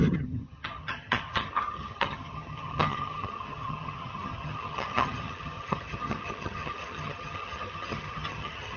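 Hand-tool work under a car's front suspension: a dull low thump at the start, then a run of sharp metallic clicks and knocks, with a few more scattered later. A steady workshop machine hum runs underneath.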